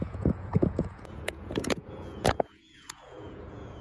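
Handling noise from a phone: a quick run of sharp clicks and knocks from fingers on the handset close to its microphone, with a brief drop-out near the end of the run, over a steady low background rumble.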